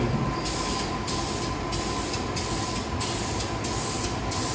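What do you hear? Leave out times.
Aerosol spray paint can hissing as a coat of paint is sprayed onto a spoiler wing.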